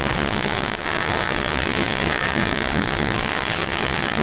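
Freight train of boxcars rolling past close by: steady, loud noise of steel wheels running on the rails.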